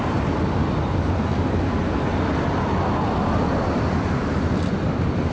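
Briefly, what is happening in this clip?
Steady vehicle rumble with wind buffeting the microphone.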